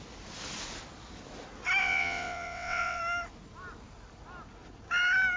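Brown tabby-and-white cat meowing: two long, drawn-out meows, the first starting about one and a half seconds in and lasting about a second and a half, the second shorter and dropping slightly in pitch near the end.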